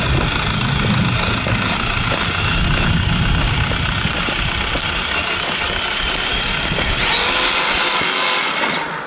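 An RC scale Ford Bronco with a brushless motor, on a low power setting, drives over dirt and gravel: a steady electric motor whine over the crunch of its tyres. About six and a half seconds in there is a sudden louder scrape as it stops abruptly, and after that it is quieter.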